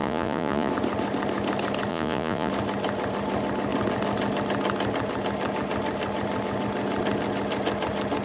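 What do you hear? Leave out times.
Domestic sewing machine free-motion quilting: a fast, steady clatter of needle strokes over the motor's hum.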